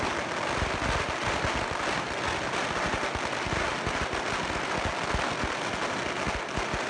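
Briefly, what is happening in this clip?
Long hanging strings of red firecrackers going off in a loud, dense, unbroken rattle of rapid bangs.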